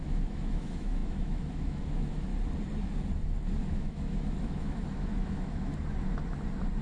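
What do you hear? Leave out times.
Steady low rumble inside the cabin of a Boeing 787-8 taxiing on the ground after landing, its Rolls-Royce Trent 1000 engines running at idle, with a constant low hum underneath and no sudden events.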